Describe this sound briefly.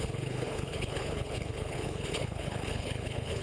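Dirt bike engine heard up close from the riding bike, running under load with the revs rising and falling over rough trail.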